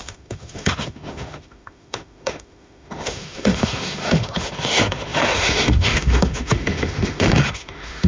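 Fingers picking and scraping at a spot of glue on a cardboard box set, with irregular scratchy rubbing and light knocks as the box is handled. A sharper knock comes near the end.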